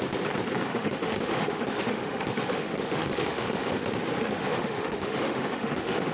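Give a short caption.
A dense, nearly continuous barrage of fireworks: many aerial shells and firecrackers bursting at once, so the bangs and crackles overlap with no pause.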